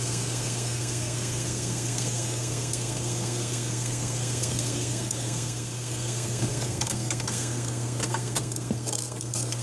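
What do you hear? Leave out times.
A steady low hum with scattered light clicks and knocks of metal and plastic parts being handled, as a car amplifier and its bracket are set back under a seat.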